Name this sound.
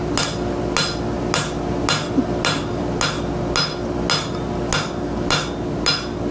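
hammer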